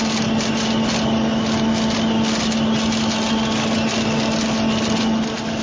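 Pik Rite 240 tomato harvester running: a steady engine hum at one constant pitch under a dense, rattling machinery noise.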